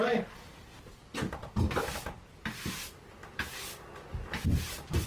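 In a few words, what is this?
power saw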